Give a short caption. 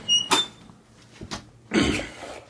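A few knocks and rustles of things being handled and moved.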